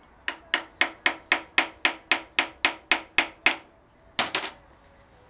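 Sharp metal-on-metal taps from a small tool worked against the throttle spindle and butterfly screw of a Weber DCOE carburettor. There is a quick, even run of about thirteen taps at roughly four a second, then a short pause and two more near the end.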